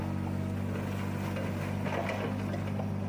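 Tata Hitachi mini excavator's diesel engine running steadily under load as its arm and bucket churn waterlogged soil, with a few faint clanks.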